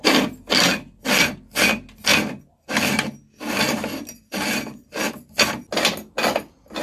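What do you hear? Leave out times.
Metal meat grinder being taken apart by hand.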